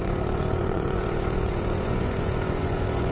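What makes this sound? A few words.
minibike engine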